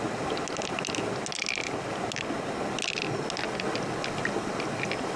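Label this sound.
mussel shells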